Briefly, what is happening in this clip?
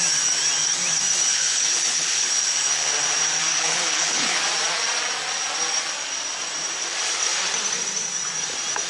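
Quadcopter's electric motors and propellers buzzing as it lifts off and flies, the pitch wavering constantly as the throttle changes, over a steady high whine.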